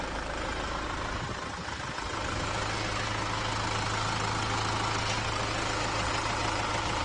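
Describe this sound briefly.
Diesel engine of an Iveco 72C17 truck running steadily.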